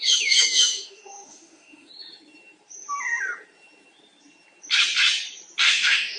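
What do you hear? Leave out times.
Birds calling in the trees.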